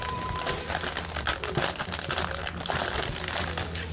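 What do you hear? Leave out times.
Clear plastic packaging bags crinkling and rustling continuously as hands pull and handle them, with many small sharp crackles.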